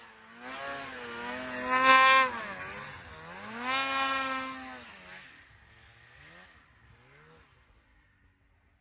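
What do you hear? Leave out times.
Snowmobile engine revving in repeated bursts of throttle, its pitch rising and falling as the sled works through deep powder snow.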